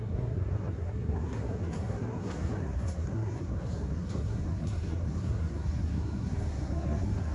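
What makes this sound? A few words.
diesel locomotive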